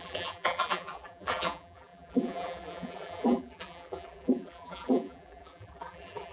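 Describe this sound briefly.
Irregular metal clanks and knocks as a three-phase electric motor and its mounting hardware are handled and set onto a milling machine's motor mount.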